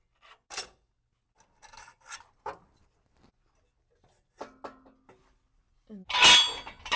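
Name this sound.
ratchet wrench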